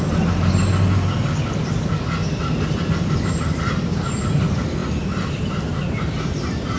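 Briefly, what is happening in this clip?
Birds calling quietly in the background.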